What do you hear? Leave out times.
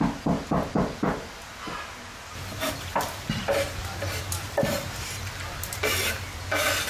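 Hands kneading and mixing minced beef with chopped onion and parsley on a metal tray.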